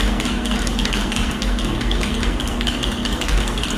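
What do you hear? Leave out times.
Continuous typing on a Think6.5 V3 custom mechanical keyboard with an aluminium plate and no foam inside the case: a steady, dense stream of keystroke clacks.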